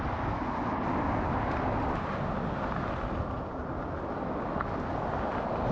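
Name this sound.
wind noise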